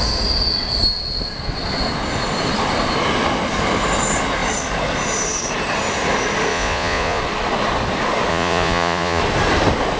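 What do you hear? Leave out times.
Container freight train's wagons rolling past close by: a continuous loud rumble and clatter of steel wheels on rail.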